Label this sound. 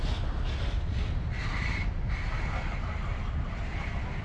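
car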